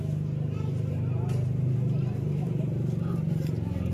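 A steady low motor hum, running evenly throughout, with voices faintly in the background.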